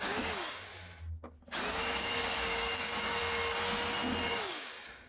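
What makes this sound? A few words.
electric drill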